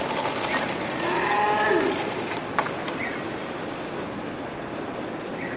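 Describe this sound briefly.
Skateboard wheels rolling on city pavement, with several sharp knocks of the board popping and landing, over steady street noise.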